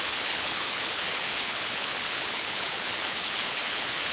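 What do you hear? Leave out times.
Steady, loud rushing hiss of air streaming past a wing-mounted camera in flight, with no pitch and no change throughout.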